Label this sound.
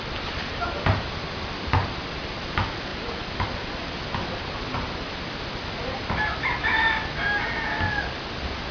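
rooster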